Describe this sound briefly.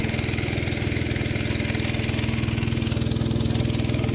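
A small engine running steadily at one unchanging speed.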